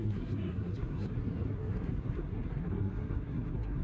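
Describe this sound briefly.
Steady low road rumble inside a moving car's cabin, with a few light clicks scattered through it.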